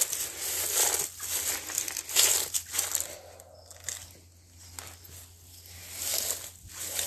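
Footsteps crunching and rustling through dry grass and dead leaves, in irregular bursts with short pauses between them.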